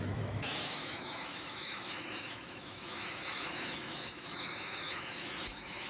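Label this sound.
gas torch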